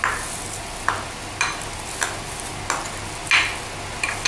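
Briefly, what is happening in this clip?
A ladle scraping and knocking against a small ceramic bowl as chopped celery is scraped out of it: about a dozen short, sharp clicks at irregular intervals.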